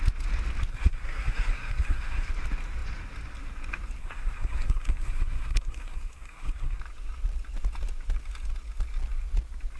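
Wind buffeting a helmet camera's microphone as a mountain bike rides fast down a rocky dirt trail, with the bike rattling and knocking over the bumps.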